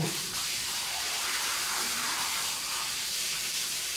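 Water running from a tap into a balloon held on the spout, a steady hiss as the balloon fills.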